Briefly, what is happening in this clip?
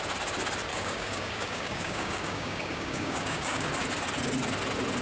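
A bristle brush scraping oil paint across stretched canvas in quick clusters of short strokes, over a steady outdoor hiss.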